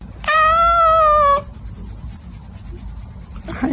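Domestic cat meowing: one long, steady meow lasting about a second, then a shorter call starting near the end.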